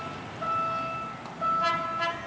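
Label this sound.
warning signal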